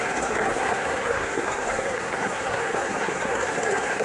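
Steady rush of flowing river water, with one faint click about half a second in.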